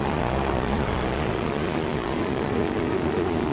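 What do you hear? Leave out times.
Road traffic on a bend: heavy diesel truck engines, including a red Hino cargo truck's, running steadily under load, with cars and motorcycles passing.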